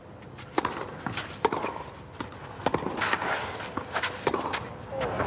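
Tennis rally on a clay court: sharp pops of rackets striking the ball, with bounces in between, about once a second over a quiet crowd. A voice rises near the end.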